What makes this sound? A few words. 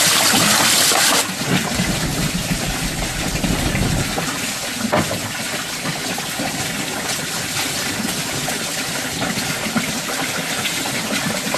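water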